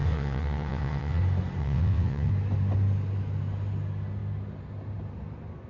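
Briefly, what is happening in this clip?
A JR Shikoku 2700 series diesel multiple unit, four cars, passing by: its diesel engines drone low, with a few wheel clicks over rail joints.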